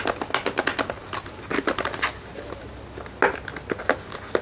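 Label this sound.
plastic packaging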